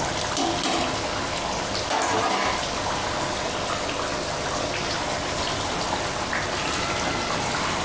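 A steel pan lid clinks against the pan a few times in the first three seconds as it is lifted off. After that, thick chicken curry bubbles steadily at a simmer in the open pan.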